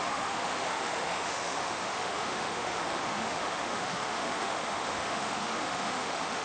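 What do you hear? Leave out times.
FlowRider surf simulator's thin sheet of high-speed pumped water rushing up its wave surface, a loud, steady roar of water.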